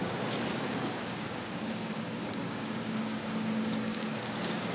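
Heavy rain pattering faintly, with scattered sharp ticks of drops.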